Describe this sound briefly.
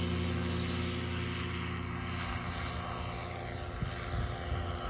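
Ultralight trike's engine and propeller at a low idle, wavering slightly.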